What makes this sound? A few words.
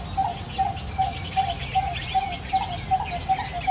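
bird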